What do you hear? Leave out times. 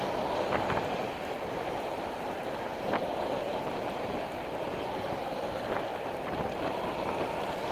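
Wind rushing over a camera microphone on a moving bicycle.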